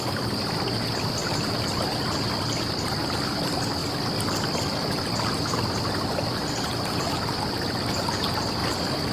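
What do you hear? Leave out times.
Steady background hiss with a faint low hum and a thin high whine; no distinct knocks or clanks of the panels stand out.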